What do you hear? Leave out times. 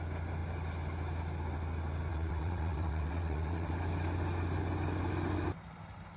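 LiuGong crawler bulldozer's diesel engine running steadily under load as it pushes soil with its blade.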